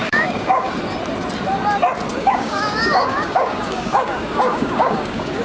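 A dog barking and yipping in short repeated calls, with people's voices around.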